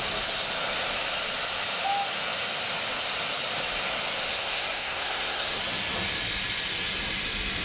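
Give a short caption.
Steam locomotive hissing steadily as it lets off steam.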